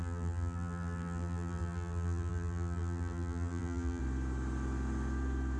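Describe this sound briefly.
Kubota LX2610 compact tractor's three-cylinder diesel engine running steadily at working revs while the root rake grapple digs at a stump.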